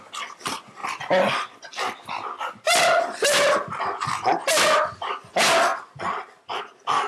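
Black German Shepherd barking at a person's teasing hand: short sharp barks, the loudest four coming in a run about two and a half to five and a half seconds in, with quieter ones between.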